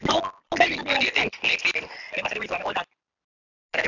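A person's voice, rough and croaky, in three broken stretches of talk, cutting out abruptly about a second before the end.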